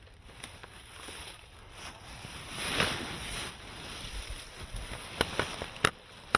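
Dry leaf litter rustling and crunching as a player shifts and moves on the forest floor, swelling about halfway through, with a few sharp clicks near the end.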